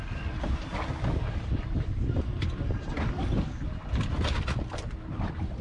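Wind buffeting the microphone on an open boat deck at sea, over a steady low rumble. From about three and a half seconds in, a quick run of sharp clicks and taps.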